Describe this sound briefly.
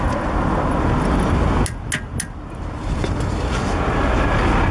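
Sharp metallic taps and clinks at the hex key seated in a BMW E46's rear brake-disc retaining screw, as it is worked loose.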